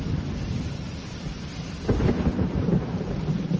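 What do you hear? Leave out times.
Heavy rainstorm recorded on phones.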